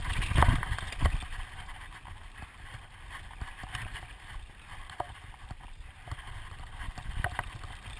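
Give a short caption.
Specialized Enduro Expert full-suspension mountain bike descending a dirt and gravel trail at speed: tyre rumble and wind on the microphone, with sharp knocks and rattles from the bike over bumps, several of them loud.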